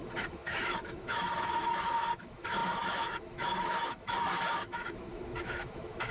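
Hollowing tool cutting inside an Ashe juniper vase spinning on the lathe: a rasping scrape that comes in short spells with brief breaks as the tool is pushed into the wood and eased off.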